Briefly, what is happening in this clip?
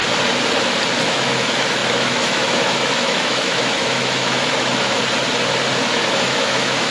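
Electric fan running steadily in the room: an even whoosh with a low hum.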